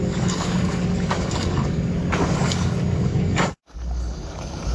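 Splashing in shallow river water as a man wades along the bank catching fish by hand, over a steady low hum. After an abrupt cut about four seconds in, wind rumbles on the microphone.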